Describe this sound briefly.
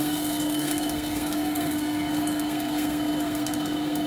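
Dried fish deep-frying in hot oil in a wok.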